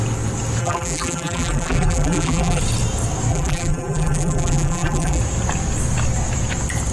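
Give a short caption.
Close-miked eating sounds: chewing and lip smacks with scattered soft clicks, and fingers mixing biryani rice in a foil tray.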